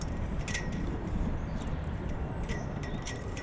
Berlin Marzahn, residential area, street ambience on a sunday afternoon, a flag pol squeaks, some distant voices
(SD702, AT BP4025)
Berlin, Germany, 22 January 2017